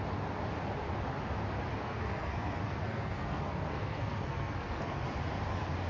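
Steady rushing background noise, even throughout, with no distinct sounds standing out.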